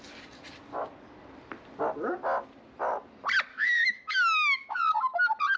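Australian magpie carolling: from about halfway in, a loud run of gliding, mostly falling whistles and warbles, several notes at once.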